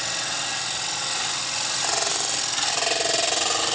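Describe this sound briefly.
Turning tool cutting a spinning wooden workpiece on a wood lathe: a loud rush of shavings being cut, in three passes.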